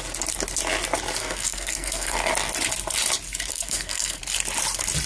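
Cardboard trading-card hanger box being torn open and handled by hand: irregular crinkling and crackling of the packaging with small tearing sounds.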